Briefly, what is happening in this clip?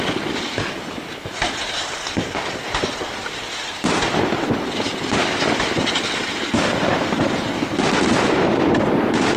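Aerial fireworks shells bursting.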